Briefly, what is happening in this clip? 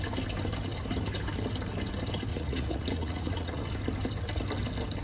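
Steady running, trickling water from a fish tank's water circulation, over a low steady hum.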